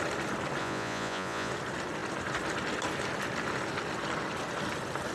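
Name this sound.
food cooking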